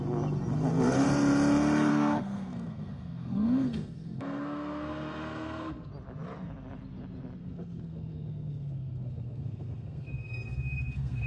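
Dune buggy (sand rail) engine revving hard in bursts, its pitch rising and falling as it climbs a sand dune, then running on more steadily.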